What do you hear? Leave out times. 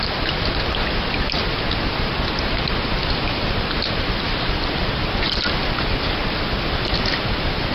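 Steady hiss of a trail camera's microphone, with scattered short clicks and crunches throughout. In the later part these are a fisher chewing on a trapped beaver's carcass.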